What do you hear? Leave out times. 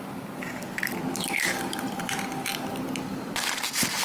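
Food-prep sounds in short bursts: ceramic bowls clinking and being set down.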